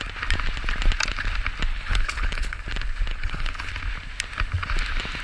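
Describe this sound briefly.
Santa Cruz Bronson mountain bike descending a wet dirt trail: a steady crackling hiss of tyres over wet dirt and gravel with scattered clicks and knocks, over a low wind rumble on the helmet-mounted camera's microphone.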